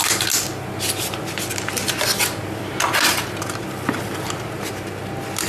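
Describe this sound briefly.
Metal ice-cream scoop scraping and clinking against a glass mixing bowl as thick batter is scooped out, in irregular short clicks and scrapes.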